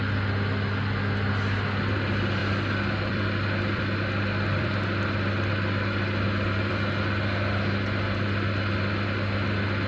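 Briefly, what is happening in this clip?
A steady low hum with an even hiss that stays unchanged.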